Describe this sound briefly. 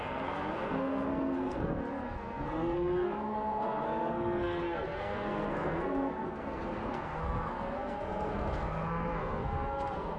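A herd of cattle mooing and bawling continuously. Many calls at different pitches overlap without a break.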